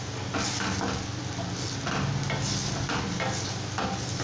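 Tomato pieces and garlic sizzling in oil in a stainless steel kadai, stirred with a wooden spatula that scrapes and knocks against the pan again and again.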